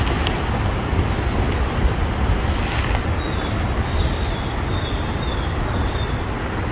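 Footsteps rustling through dry leaves and brush, with a few sharp twig snaps in the first few seconds. From about three seconds in, a bird repeats a short falling chirp over and over.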